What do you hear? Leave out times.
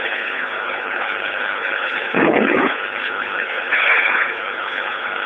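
Steady hiss and hum of an open space-to-ground radio audio loop during a spacewalk, cut off sharply above the radio channel's band.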